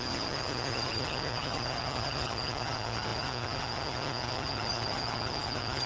Sound effects > Animals
peaceful atmosphere and animal sounds
animals, amazonia, birds, naturaleza, nature